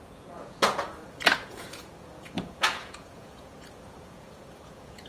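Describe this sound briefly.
Handling noises.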